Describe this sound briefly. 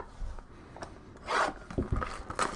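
Plastic shrink wrap and packaging on trading-card boxes being torn and crinkled by hand, an irregular run of crackles and rustles.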